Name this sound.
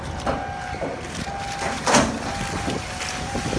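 port machinery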